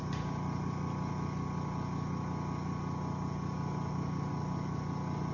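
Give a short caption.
Small electric motor running steadily with a hum, spinning the home-made turbine impeller of a mini dust collector. Its suction pulls weakly, which the builder thinks could be down to the motor's low speed.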